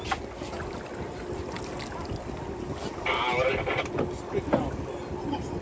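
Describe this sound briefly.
A boat idling with a steady low tone, water noise and wind on the microphone, while a hooked fish is brought to the rail.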